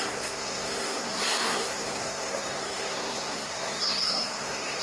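An insect chirping in short, rapid trills at a steady high pitch, twice near the end, over a faint steady background hiss. There is a brief soft rustle about one and a half seconds in.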